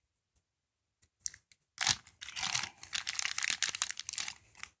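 Clear plastic Ziploc bag crinkling and rustling as it is handled in the fingers, starting about two seconds in and going on for about three seconds in irregular crackles.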